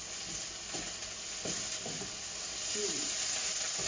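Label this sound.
frying pan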